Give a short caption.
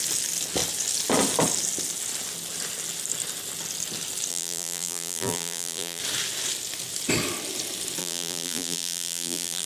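Sardines frying in olive oil in a pan, sizzling steadily, with a few light knocks of utensils or cookware.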